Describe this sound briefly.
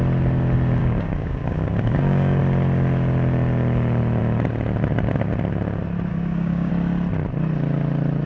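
KTM 790 Duke's parallel-twin engine running under way.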